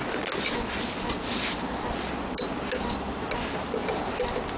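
Hand-cranked Singer 15K80 sewing machine stitching denim: irregular clicks and ticks from the mechanism, the sharpest about halfway through.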